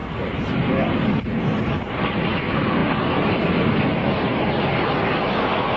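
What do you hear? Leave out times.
Jet engines of an Air France Airbus A320 airliner making a low pass.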